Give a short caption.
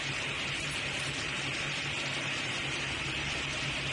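Lampshade spot welding machine humming steadily with a constant hiss.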